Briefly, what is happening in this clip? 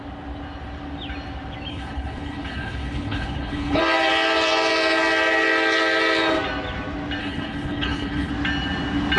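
Diesel locomotive air horn sounding the grade-crossing pattern.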